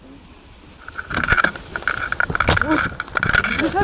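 Wind buffeting a harness-mounted camera's microphone. From about a second in come rustling and several sharp knocks of harness gear and clothing as a tandem paraglider pair starts the launch run, with a brief voice near the end.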